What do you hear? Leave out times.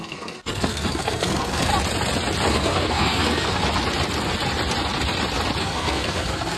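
Hailstones rattling rapidly and densely on a car's body and windscreen.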